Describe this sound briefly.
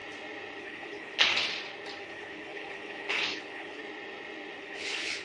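Small tools and gun parts handled on a wooden table.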